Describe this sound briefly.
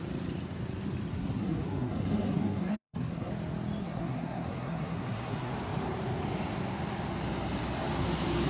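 Road traffic noise.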